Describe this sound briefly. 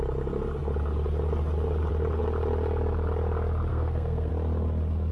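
Cessna 172 piston engine and propeller heard from inside the cockpit, running at low power.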